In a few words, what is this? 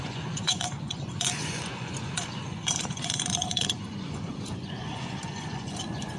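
fishing tackle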